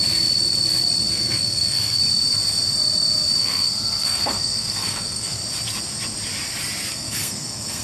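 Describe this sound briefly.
Insects shrilling outdoors.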